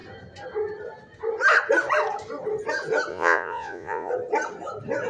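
Several dogs barking and yipping in a shelter kennel, the barks overlapping. The barking is lighter at first and grows louder and denser from about a second in.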